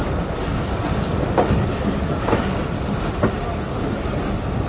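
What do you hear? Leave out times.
Shalimar Express passenger train running on the rails: a steady rumble with irregularly spaced clacks of the wheels over rail joints.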